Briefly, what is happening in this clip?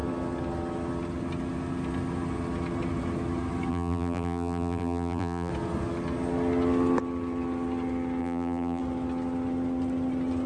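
John Deere 9700 self-propelled forage harvester running with its knives engaged, heard up close at the header: a loud, steady drone with several whining tones over a low rumble.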